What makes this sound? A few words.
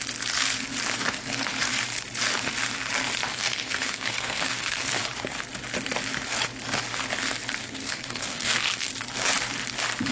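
bubble wrap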